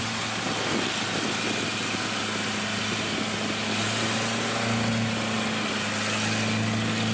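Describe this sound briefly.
Engine of a tracked rice-field carrier running steadily as it hauls a heavy load of rice sacks, a constant low drone.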